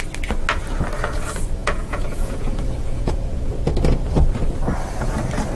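Scattered light clicks and knocks of a power cord and its plug being handled and dragged across a workbench, a few separate ticks over a low steady hum.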